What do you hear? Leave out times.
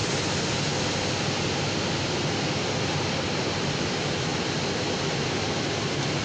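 Steady rushing background noise of a large factory hall, the kind of broad hiss that ventilation and plant machinery make.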